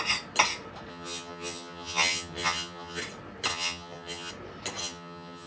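Spoon and fork clinking and scraping against a ceramic dinner plate while eating: a loose, irregular series of light clinks, about two a second.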